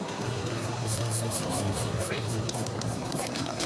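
Boat engine running with a steady low hum while a big-game trolling reel gives quick runs of high clicks as line is cranked in against a hooked fish.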